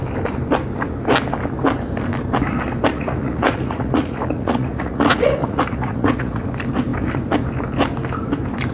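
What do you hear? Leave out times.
A man eating a mouthful of stir-fried instant noodles with stir-fried kimchi.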